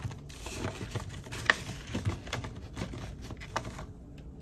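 Banknotes and a paper cash envelope being handled: short rustles and light ticks of paper, with a louder rustle near the end.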